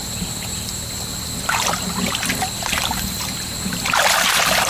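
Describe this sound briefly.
Hands sloshing and splashing in shallow muddy water while groping in the mud for fish, in irregular bursts.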